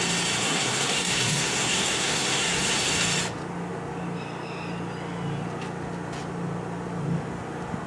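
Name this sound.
drill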